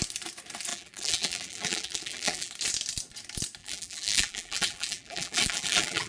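Foil booster pack of Panini Adrenalyn XL trading cards crinkling and tearing as it is ripped open by hand, an irregular crackle throughout.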